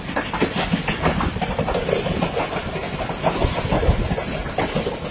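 Passenger train coaches running on the rails, wheels clattering in a steady stream of clicks over the rail joints, heard from an open coach window while another train passes on the next track.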